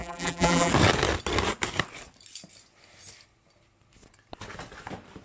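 Packing tape on a cardboard box being slit and torn open with a small hand tool: a loud scraping rip from about half a second in lasting about a second and a half, then a pause, and more scraping and tearing near the end.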